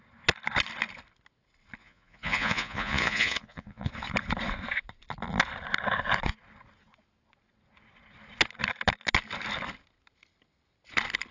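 Wind noise on a GoPro camera's microphone as it is tossed back and forth through the air, in several bursts a second or two long, with sharp knocks and thumps as it is caught and handled.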